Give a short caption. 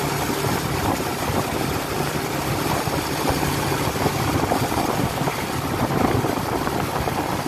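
Vehicle engine running steadily at cruising speed, with constant road and wind noise from the moving vehicle.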